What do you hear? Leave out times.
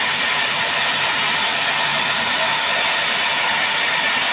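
Vertical band sawmill running steadily, its band blade and drive giving a constant mechanical whine and hiss.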